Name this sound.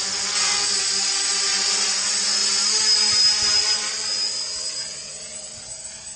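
drone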